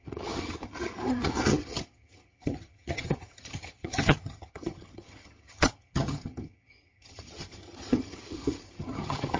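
Kettle box and its packaging being torn open and unpacked by hand: irregular crinkling and tearing, with two sharp knocks about four and five and a half seconds in.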